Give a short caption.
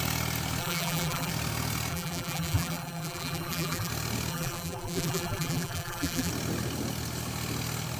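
Sonalika tractor's diesel engine running steadily at a constant pitch while it drives a Shaktiman rotavator through wet paddy mud.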